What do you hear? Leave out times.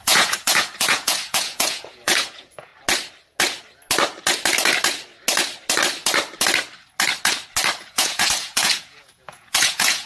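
Two suppressed AR-style rifles fired rapidly side by side.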